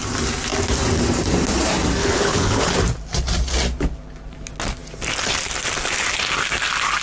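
Plastic packing tape being ripped off a cardboard box, a continuous tearing rasp for about three seconds. After a brief lull with a few clicks, crinkling and rustling as the peeled tape and loosened flaps are handled.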